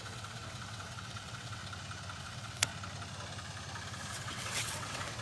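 Tractor engine running steadily with a low hum while powering a crop sprayer. There is one sharp click about two and a half seconds in.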